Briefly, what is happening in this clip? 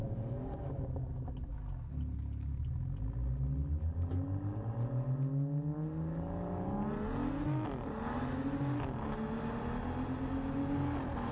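BMW 335i's turbocharged 3.0-litre inline-six on a Bootmod3 stage 2 tune.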